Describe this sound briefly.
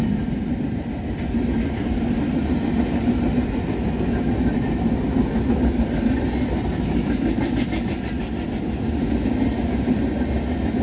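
Freight cars of a Union Pacific manifest train (tank cars and covered hoppers) rolling past at speed: a steady, loud rumble of steel wheels on rail with the clickety-clack of wheels over rail joints.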